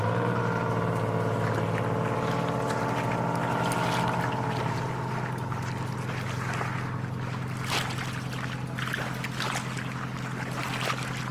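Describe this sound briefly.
A small sailboat's motor runs steadily at low revs.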